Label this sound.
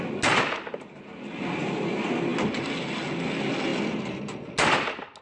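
pistol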